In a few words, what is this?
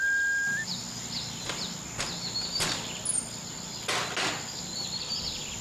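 knock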